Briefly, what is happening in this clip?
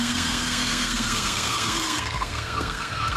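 Electric RC rock bouncer's Castle Copperhead 10 brushless motor whining up and down in pitch with the throttle, while its tires spin and skid in loose dirt.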